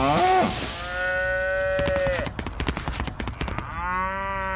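Cows mooing: a short call, then a long steady moo, then another moo near the end, with a quick run of clicks between the calls.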